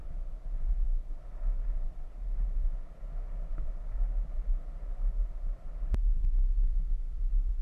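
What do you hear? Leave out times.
Wind buffeting the microphone of a camera riding on a moving Trikke, an uneven low rumble, with a hiss of wheels rolling on an asphalt path.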